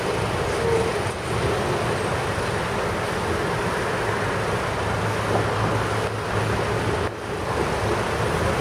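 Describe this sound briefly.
Steady hiss of high-pressure water spray from power-washing wands cleaning streetcar tracks, mixed with street traffic.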